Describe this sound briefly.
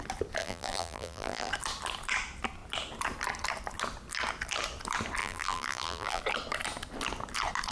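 Labrador Retriever chewing raw duck: wet, crunching bites in quick succession.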